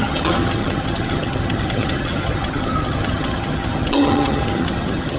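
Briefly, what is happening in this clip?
Light clicks and taps as sugar is sprinkled from a small glass bowl over bread in a miniature iron pan.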